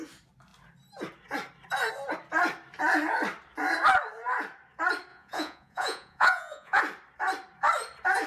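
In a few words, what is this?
dog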